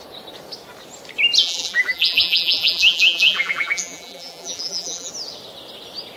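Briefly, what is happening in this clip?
Songbirds singing.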